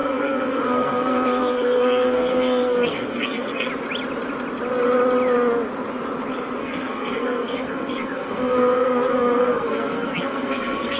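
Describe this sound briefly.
Many bees buzzing together in a steady drone, with pitches that waver and overlap.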